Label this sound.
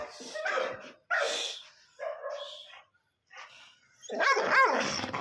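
dog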